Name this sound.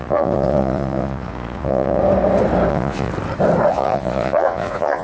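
dog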